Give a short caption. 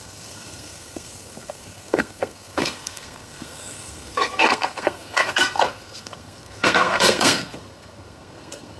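Aluminium mess tin and metal camping cookware being handled: scattered metal knocks and clinks.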